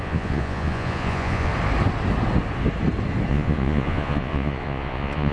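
Twin-engine jet airliner at takeoff thrust during its takeoff roll, rotating near the end: a deep, steady jet roar.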